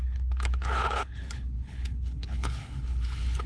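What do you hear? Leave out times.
Hands moving a wiring harness and rubber hoses around in an engine bay: scattered clicks and rubbing, scraping rustles over a steady low hum.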